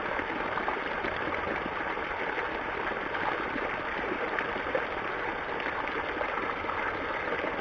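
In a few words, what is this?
fountain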